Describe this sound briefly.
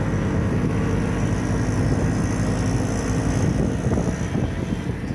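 Motor vehicle engine running with the general noise of street traffic, heard from a vehicle moving along a busy city street.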